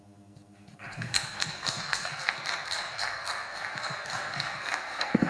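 An audience applauding: a steady spread of many hand claps that starts about a second in, after a brief quiet moment with a faint hum.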